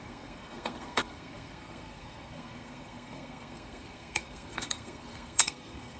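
Scattered light clinks and taps of a metal spoon against a ceramic plate while scooping melted cheese, the sharpest clink near the end, over a steady low hum.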